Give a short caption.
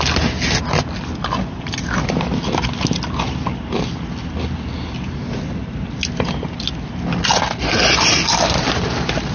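Tortilla chips crunching as a person bites and chews them.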